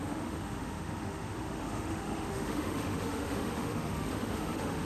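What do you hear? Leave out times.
Somboon Pattana combine harvester's engine running steadily, a constant low hum with no change in speed.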